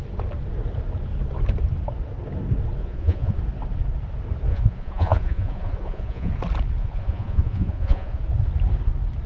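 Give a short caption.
Wind buffeting the microphone on open water: a steady low rumble, with a few light knocks scattered through it.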